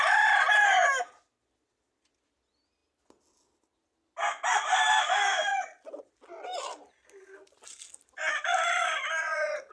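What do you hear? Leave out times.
Gamecock roosters crowing.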